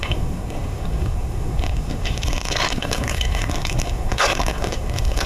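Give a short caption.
Foil trading-card pack wrapper crinkling and being torn open.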